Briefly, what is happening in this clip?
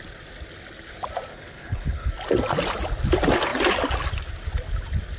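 Fish splashing and thrashing at the surface of a pond.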